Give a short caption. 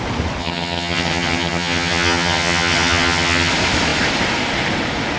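Small surf breaking on a sand beach and washing up the shore.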